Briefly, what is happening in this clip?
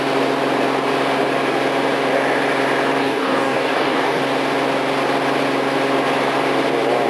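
Four Winds 195 Freedom motorboat's engine running steadily while the boat is underway: a constant drone mixed with the rush of water and wind, heard from inside the cabin at the helm.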